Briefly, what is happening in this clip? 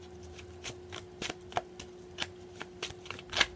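Tarot cards being shuffled and handled by hand.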